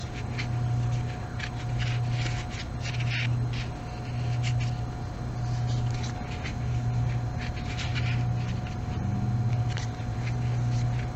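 Crochet hook working yarn: irregular light scratchy clicks and rubs as stitches are pulled through. Underneath runs a low hum that swells and fades about once a second.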